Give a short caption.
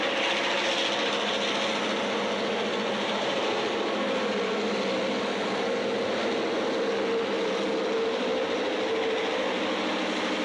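Diesel passenger train running, a steady drone with rail noise.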